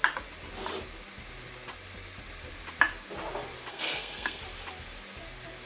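Beef steak and shrimp sizzling steadily inside a closed Chefman electric panini grill press. A few sharp knocks cut through, near the start, about three seconds in and again a second later, and the hiss swells briefly in between.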